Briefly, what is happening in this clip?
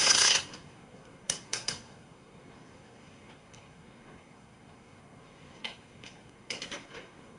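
Short metallic clicks and clinks of hand tools and bolts while a motorcycle front brake caliper is fitted back onto the fork leg, coming in a few separate clusters.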